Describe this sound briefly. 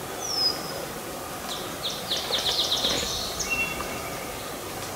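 Songbirds singing faintly in a forest.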